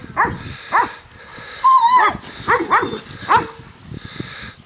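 A dog barking repeatedly in short, high barks, with a brief wavering whine about two seconds in. The barking stops at about four seconds.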